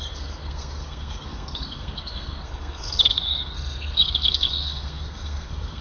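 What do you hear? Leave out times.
Small songbirds chirping and singing in quick repeated phrases throughout.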